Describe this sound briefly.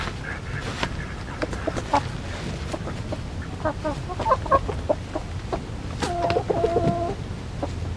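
Several chickens clucking close by in short repeated calls, with scattered sharp taps.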